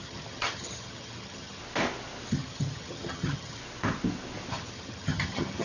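Tarot cards dealt onto a cloth-covered table one at a time: three sharp card snaps, with softer taps and slides of the cards between them.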